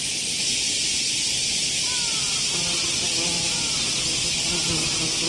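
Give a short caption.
A flying wasp buzzing low over sand.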